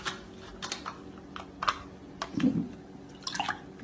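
Foil Capri Sun drink pouch being handled and squeezed over a glass: a series of scattered crinkles and light clicks.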